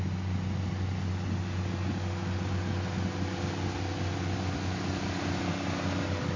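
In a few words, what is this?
diesel engine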